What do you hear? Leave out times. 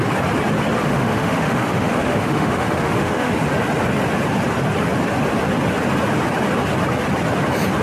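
Rushing mountain river running over rocks in rapids, a steady, even noise of white water.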